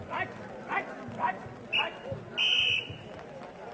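A hadudu raider's chant repeated in a steady rhythm, about two syllables a second. A short whistle chirp follows about two seconds in, then a loud referee's whistle blast of about half a second near three seconds in.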